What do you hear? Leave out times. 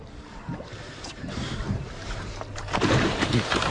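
Hooked cobia splashing at the surface beside the boat.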